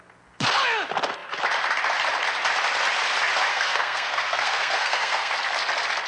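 A sudden impact with a falling tone about half a second in, then a large crowd cheering and clapping loudly, easing off near the end.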